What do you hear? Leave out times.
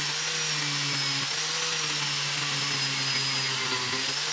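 Knocks and clicks from wooden strips and bar clamps being handled.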